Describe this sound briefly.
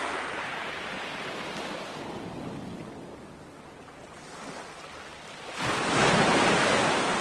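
Ocean surf.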